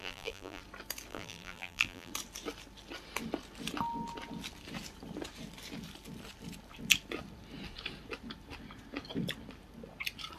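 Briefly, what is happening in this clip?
A person chewing and crunching food: grilled prawns and green papaya salad eaten by hand, heard as soft, irregular wet clicks and crackles of the mouthfuls.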